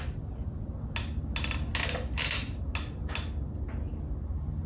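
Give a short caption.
Hand-tool work on an engine: light metal clicks and taps over a steady low hum.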